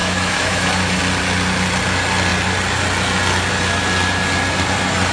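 Diesel engines of a John Deere 5050D and a Mahindra Arjun 605 tractor running steadily under heavy load as the two tractors, chained back to back, pull against each other in a tug-of-war.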